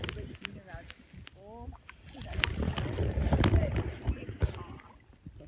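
A paddle stroking through lake water: a swell of sloshing and swishing with several light knocks, loudest between about two and four and a half seconds in.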